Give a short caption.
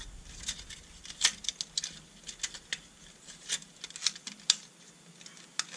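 Irregular light clicks and taps of fingers handling thin wires, tape and a small plastic connector on an LCD panel's metal frame.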